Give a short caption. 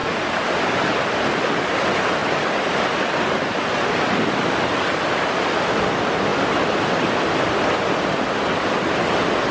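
Loud, steady rushing of a river's whitewater rapids and falls pouring over rock ledges.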